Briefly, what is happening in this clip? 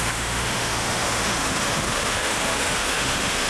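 Car engines running close by with road noise.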